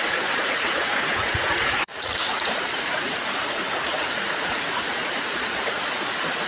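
Shallow stream running over rocks, a steady rushing noise, broken briefly about one and a half seconds in, with a few light clicks and rustles just after.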